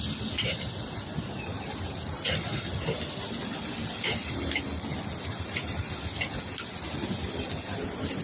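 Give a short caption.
Chicken wings sizzling faintly on a hot kettle grill, with scattered light clicks of metal tongs against the grate as wings are turned and lifted off.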